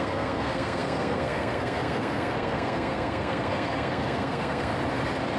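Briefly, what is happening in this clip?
Double-stack intermodal freight train's container cars rolling past as a steady, even rush of wheels on rail.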